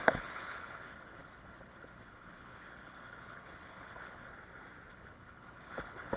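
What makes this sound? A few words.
sea waves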